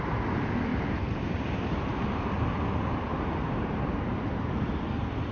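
Steady outdoor background noise: wind rushing on the microphone over a low, constant rumble.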